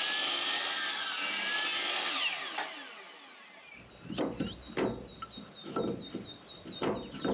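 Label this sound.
power tool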